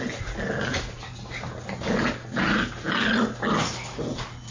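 Dachshund puppies growling as they play-fight, in four short bursts about half a second apart.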